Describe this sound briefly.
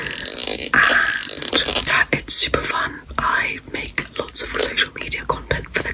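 Whispered talking mixed with quick clicks and taps of long fingernails on handheld beauty items, among them a gold makeup compact.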